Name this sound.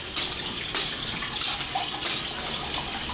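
footsteps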